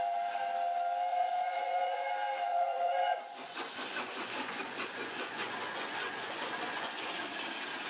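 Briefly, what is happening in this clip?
Pacific steam locomotives working a train away, their exhaust beats chuffing in a quick, even rhythm.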